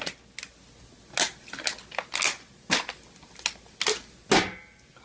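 A string of sharp plastic clicks and knocks from a plastic water bottle flipped onto a table, the loudest about four and a half seconds in as it lands upside down on its cap. Near the end a person gives a loud, drawn-out shout.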